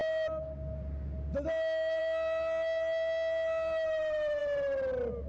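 A drill word of command shouted with a drawn-out vowel across the parade ground: a short held call, then a long one held for nearly four seconds on one pitch that drops away at the end.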